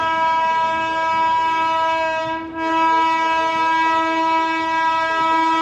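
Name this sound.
train horn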